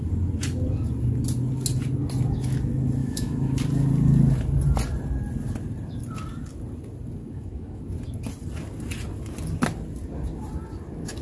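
Scattered sharp clicks and snaps of leafy greens being cut with scissors and handled among the plants, over a low rumble that builds to about four seconds in and then fades.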